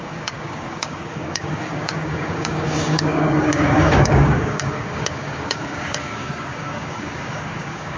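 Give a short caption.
A metal spanner tapping around the shell of a husked sprouted coconut to crack it open.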